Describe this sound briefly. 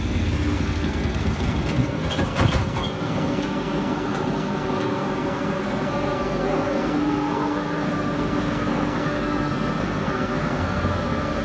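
A 1942 Harley-Davidson WLA's 45-cubic-inch flathead V-twin running at low speed on a chassis dynamometer just after a power run.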